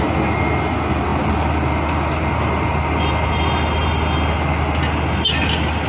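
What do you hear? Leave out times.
Steady low rumble of vehicle engines.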